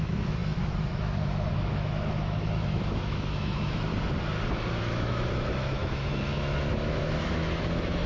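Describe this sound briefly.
A vehicle's engine running while under way, with wind noise on the microphone.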